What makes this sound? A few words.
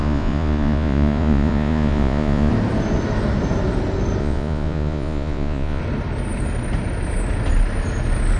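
dump truck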